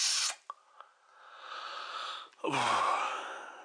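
Close breathing: a sharp hissy intake of breath at the start, then a longer breath out about 2.5 s in that trails off. A couple of light clicks from handling the plastic Blu-ray case come in between.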